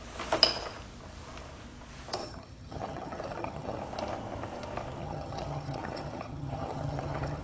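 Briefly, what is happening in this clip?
A few sharp clicks and taps.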